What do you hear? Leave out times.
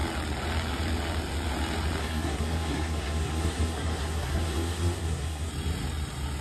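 A run of separate machine clips. First a lathe cuts and drills a white rod with a scraping hiss.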